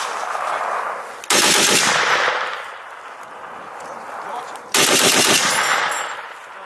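A tripod-mounted .50-calibre heavy machine gun firing two short bursts, about three and a half seconds apart. Each burst is a quick string of shots lasting about half a second, followed by an echo that fades over about a second.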